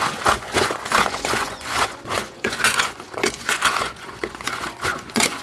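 Wooden spoon tossing chopped rose apple pieces with sugar and chili in a bowl: quick, irregular scrapes and clacks of the crisp fruit chunks, several a second.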